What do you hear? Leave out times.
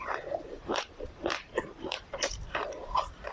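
Close-miked chewing of a mouthful of black sesame seeds and passion fruit pulp.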